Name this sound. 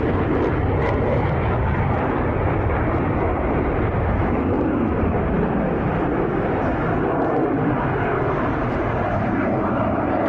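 airplane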